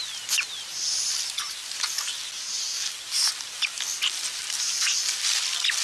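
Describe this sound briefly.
Scratchy rustling and sharp clicks of sticks and feathers in a stick nest as a raven pecks and tugs at osprey chicks.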